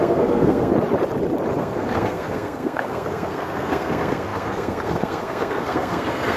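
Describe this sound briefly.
Wind rushing over the microphone of a skier going down a groomed piste, mixed with the hiss of skis sliding on the snow.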